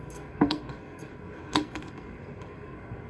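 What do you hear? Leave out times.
Thin clear plastic PET bottle crackling and snapping as it is handled and cut.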